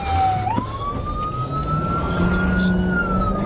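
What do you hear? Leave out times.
Emergency vehicle siren wailing.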